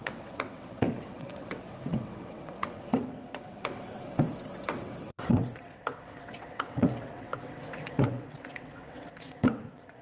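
Gesame MH75 meatball and patty forming machine running, with a sharp knock about twice a second over a steady low machine sound, broken by a brief gap about halfway through.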